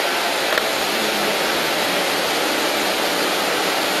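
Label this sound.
hiss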